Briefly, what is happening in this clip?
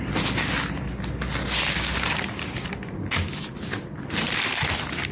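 Newsprint pages being handled and turned, rustling and crinkling in irregular surges.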